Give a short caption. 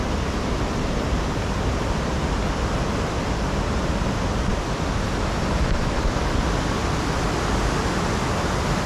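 Waterfall's falling water rushing steadily, a dense, even noise with no break.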